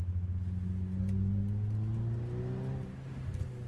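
Saab 9-3 Aero's 2.0-litre turbocharged four-cylinder engine, heard from inside the cabin, pulling under acceleration: its note rises steadily for about two seconds, then drops away briefly near the end as the throttle eases.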